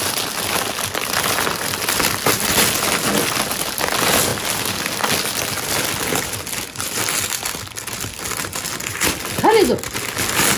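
Shiny metallic foil gift wrapping paper crinkling and rustling as a present is pulled open by hand, with many small sharp crackles.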